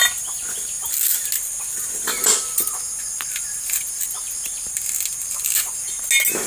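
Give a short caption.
Dry coconut husk being torn apart by hand.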